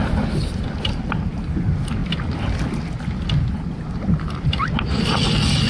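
Wind buffeting the microphone and water moving around a kayak, with scattered small clicks of a spinning rod and reel being handled; a louder hiss comes in about four and a half seconds in.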